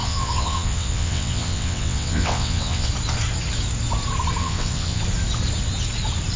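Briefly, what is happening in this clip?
Outdoor farm ambience: a steady low rumble and a steady high hum.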